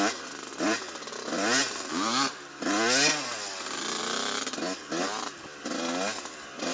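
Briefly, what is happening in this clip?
Honda CR125's single-cylinder 125 cc two-stroke engine revving up and falling back again and again as it is ridden hard around a motocross track, with frequent short bursts of noise over it.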